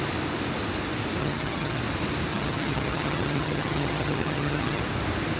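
Steady rushing noise of sea surf and wind on an open beach, with no single event standing out.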